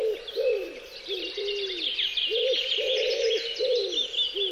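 A run of short, arched hooting calls from an animal, repeated about twice a second, with fainter high-pitched chirping behind them.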